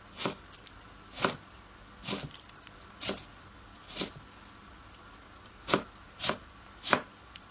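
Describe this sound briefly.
Kitchen knife dicing carrot into small cubes on a cutting board.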